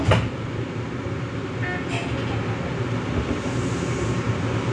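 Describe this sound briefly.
Nagoya subway train on the Tsurumai Line pulling out of a station.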